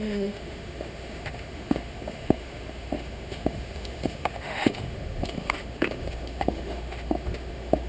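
Footsteps walking at an even pace on a garden path, about two steps a second. A short pitched sound that rises and then falls is heard at the very start.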